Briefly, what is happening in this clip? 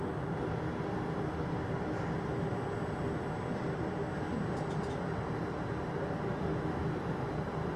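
A GI/1E U-Bahn train standing at a station platform, its equipment giving a steady hum and hiss.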